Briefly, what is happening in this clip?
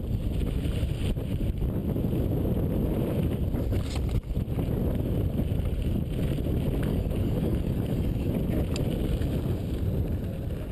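Wind rushing over the microphone of a handlebar-mounted camera on a mountain bike riding fast down a dirt and gravel track, with tyre and frame rumble and a couple of brief knocks.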